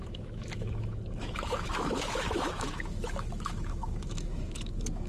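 Water sloshing and splashing as a big bluefish is held in the water at the side of a boat, its body moving in the angler's hands. A steady low rumble runs underneath.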